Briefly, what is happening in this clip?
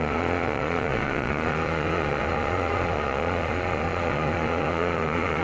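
Kawasaki Brute Force ATV engine running under changing throttle, its pitch rising and falling as the quad drives through shallow water and over gravel.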